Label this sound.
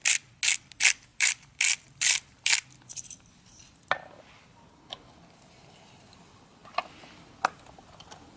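sizzling food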